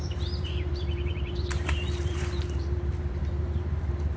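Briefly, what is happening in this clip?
Steady low outdoor rumble with a faint steady hum.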